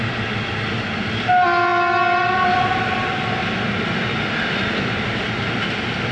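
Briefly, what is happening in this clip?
Container freight train hauled by an electric locomotive running past, a steady rumble of wagons on the rails.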